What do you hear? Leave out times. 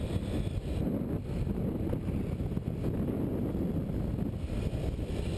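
Motorbike riding at road speed: a steady rush of wind on the microphone, with the bike's engine running underneath.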